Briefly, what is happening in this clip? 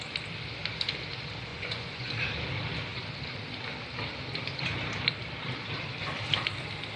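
Marinated, cornflour-coated chicken pieces deep-frying in hot oil in a kadai: steady sizzling with scattered sharp crackles.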